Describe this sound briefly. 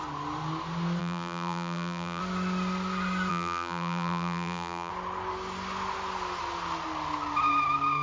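Car engine revved hard while its tyres spin and squeal.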